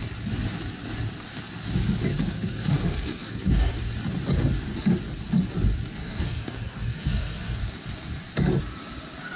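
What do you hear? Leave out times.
Ribeye steaks sizzling as they sear directly over hot charcoal on a grill grate.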